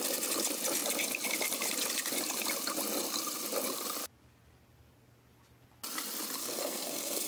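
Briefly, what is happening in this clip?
Bathtub faucet running, its stream splashing over plastic vacuum parts held under it and into the tub.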